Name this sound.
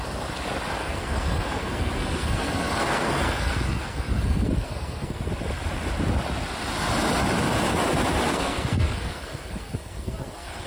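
ocean waves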